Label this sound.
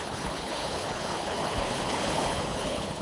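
waves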